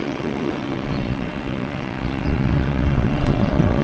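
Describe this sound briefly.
Twin turbofan engines of a Cessna Citation XLS+ business jet on the runway.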